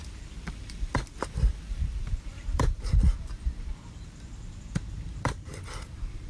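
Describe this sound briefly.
Cleaver chopping raw frogs on a round wooden chopping block.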